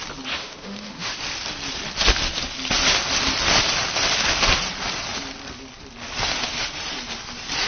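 Thin plastic shopping bag rustling and crinkling as it is handled with a cat moving inside it, with a few sharp knocks.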